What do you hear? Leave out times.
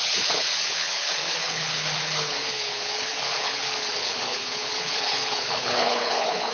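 Electric power tool running while it cuts and shapes wood, a steady loud whine whose pitch wavers as the load changes.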